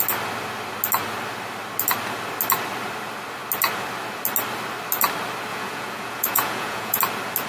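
Computer mouse clicking: about a dozen short, sharp clicks at uneven intervals, several coming in quick pairs, over faint room hiss.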